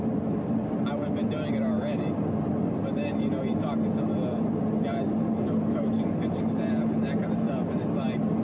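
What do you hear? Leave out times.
A man talking over the steady drone of a car's engine and tyres, heard from inside the cabin while driving.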